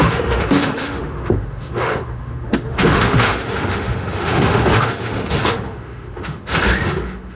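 Steel livestock chute and pen gates banging and rattling: a series of irregular metal knocks and scrapes that die down near the end.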